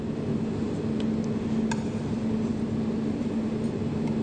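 Steady low hum, with a few faint clicks and crackles as a knife cuts through crisp caramelised puff pastry.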